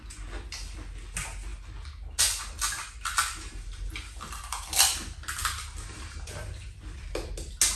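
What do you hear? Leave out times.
Crisp golgappa (pani puri) shells cracking and crunching as they are poked open and bitten, in irregular sharp crackles, a few of them louder.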